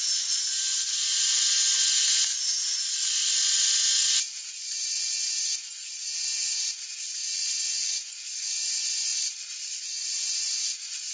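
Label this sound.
table saw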